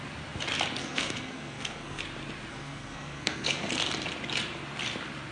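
Large plastic building blocks clicking and clattering as they are picked from a pile and pressed together, in two bunches of quick clicks, about half a second in and again from about three and a half seconds in. A steady low hum runs underneath.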